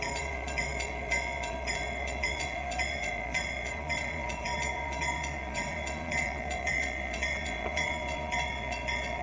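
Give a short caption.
Grade-crossing signal bell ringing in rapid, even strokes while a small diesel switcher locomotive rumbles past, hauling open-air passenger cars.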